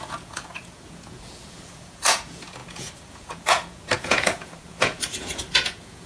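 Clicks and light knocks from a 1:18 Welly diecast Porsche 911 model being handled on a wooden table: a sharp click about two seconds in as a door snaps shut, another a second and a half later, then a quick run of smaller clicks and taps.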